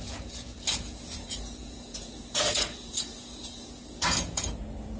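Metal tongs setting charcoal into the steel charcoal basket of a grill's firebox: a handful of short, separate clinks and clatters, the loudest near the start, around two and a half seconds in, and just after four seconds.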